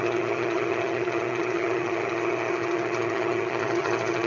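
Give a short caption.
Drill press motor running steadily with a constant hum while a 7/32-inch bit bores a hole about 5/8 inch deep into a wooden ball.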